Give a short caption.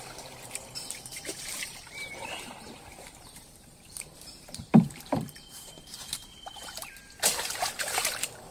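Water sloshing and several sharp splashes at the side of a small wooden boat as a caught toman (snakehead) is handled at the waterline.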